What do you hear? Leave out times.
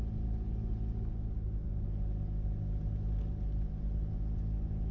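Mitsubishi Pajero's 3-litre petrol V6 heard from inside the cabin, a steady, loud low drone as the 4x4 drives along a rough lane.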